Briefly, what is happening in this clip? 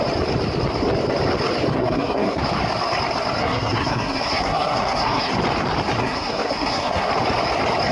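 Passenger train running at speed, heard from an open coach door: a steady rumble and rattle of wheels on the track.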